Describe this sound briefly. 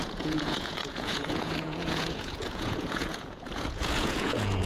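Clear plastic zip-lock bags crinkling and rustling as hands rummage through a backpack of fishing tackle, a steady stream of small crackles.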